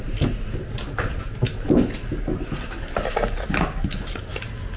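Hands rummaging in a cosmetics gift box lined with tissue paper: small knocks, clicks and rustles as the product boxes are handled, with one sharper knock about two seconds in.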